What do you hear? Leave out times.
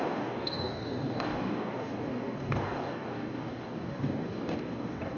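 Several basketballs dribbled on a hardwood gym floor, scattered bounces at irregular intervals, in a large reverberant gymnasium.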